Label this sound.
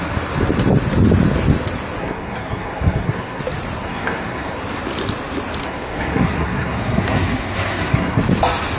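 wind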